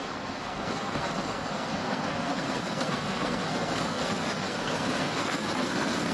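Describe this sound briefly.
2M62 two-section diesel locomotive passing close, its two-stroke V12 diesel engines running and its wheels clattering on the rails.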